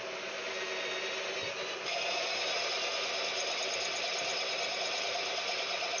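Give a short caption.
Bosch PBD 40 bench drill press running steadily with a constant motor hum.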